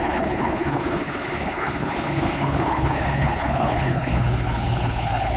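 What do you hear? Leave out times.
Fermec 860 backhoe loader's turbo diesel engine running under load while the front bucket pushes into sand, with a whine that rises and falls.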